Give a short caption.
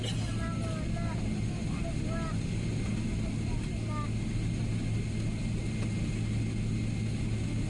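Cabin noise of a Boeing 777-300ER taxiing on its GE90-115B engines: a steady low hum at an even level, without the build-up of a take-off roll. Passengers' voices can be heard talking faintly now and then.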